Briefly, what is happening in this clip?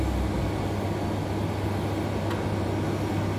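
Heavy motor-vehicle engine and road rumble running steadily, with a deep low drone that swells and eases now and then.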